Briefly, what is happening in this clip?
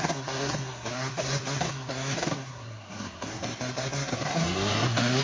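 Turbocharged diesel engine of a customised rice tractor being revved up and down through its open upright exhaust stack.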